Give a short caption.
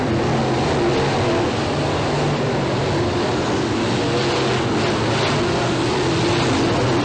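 A pack of dirt-track modified race cars with V8 engines running at speed around the oval, making a steady, loud blend of engine noise.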